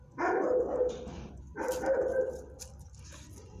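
A dog barking twice, two drawn-out calls about a second and a half apart, each starting sharply and falling in pitch.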